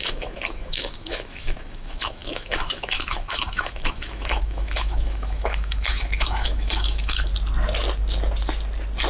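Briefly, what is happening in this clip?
A person biting and chewing crispy fried food, with many sharp, irregular crunches.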